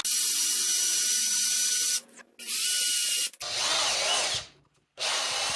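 Cordless drill boring into the opening of a metal motorcycle brake-lever switch housing to widen it, run in four bursts with short pauses between, its motor whine holding steady within each burst.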